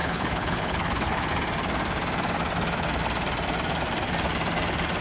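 Massive 390 tractor's 4.1-litre diesel engine idling steadily.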